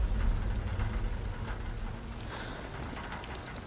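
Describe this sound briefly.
Steady rain falling on hard surfaces, with scattered close drops.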